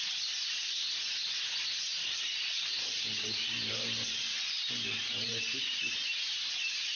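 A large flock of budgerigars chattering steadily, a dense unbroken wash of high-pitched bird chatter.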